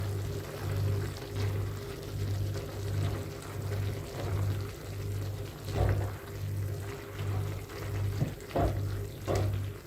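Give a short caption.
Beef and vegetable sauté simmering faintly in a frying pan while a spatula stirs it, with a few light knocks against the pan.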